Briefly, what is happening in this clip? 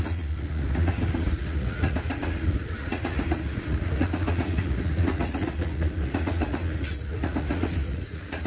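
Coal train cars rolling past close by: a steady rumble of wheels on rail with a regular clickety-clack as the wheel sets cross the rail joints.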